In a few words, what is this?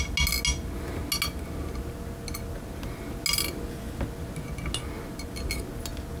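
lock pins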